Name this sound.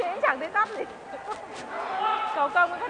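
referee whistle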